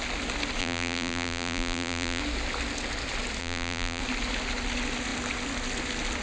Paris, Square Alban Satragne, the fountain